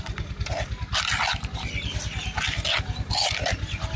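A metal spoon stirring and scraping a thick yogurt-and-spice marinade around a clay bowl in short irregular strokes, over a low steady hum.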